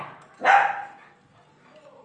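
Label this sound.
dog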